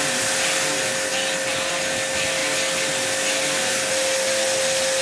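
H&L QL-1200 electric pressure washer running and spraying: a steady hiss of the water jet over an even motor hum.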